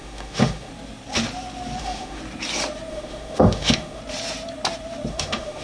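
Cardboard camera box being handled: the inner tray slid out of its sleeve, with a soft knock about half a second in and a louder thump about three and a half seconds in as the box parts are set down on the table, then a few light taps.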